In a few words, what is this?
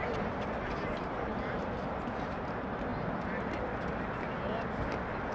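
ambient noise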